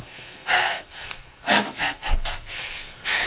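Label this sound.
breathing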